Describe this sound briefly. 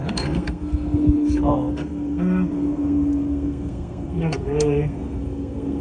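Light metallic clicks and taps of steel suspension parts being handled and fitted by hand, a rear suspension link's bracket going onto the knuckle, over a steady low hum with muffled voices in the background.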